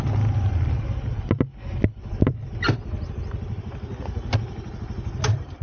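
Scooter engine running at a low, steady rumble, broken by several sharp knocks, with the rumble dying away near the end.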